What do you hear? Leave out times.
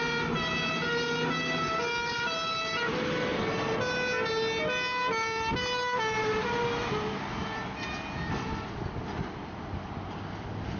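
Fire engine sirens on two Scania fire appliances turning out together, overlapping two-tone sirens stepping between a high and a low pitch.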